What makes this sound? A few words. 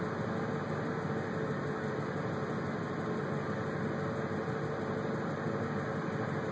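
turkey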